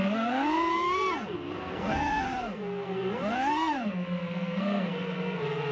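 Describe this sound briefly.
FPV quadcopter's brushless motors and propellers whining, the pitch climbing sharply with each throttle punch and falling back, about a dozen times.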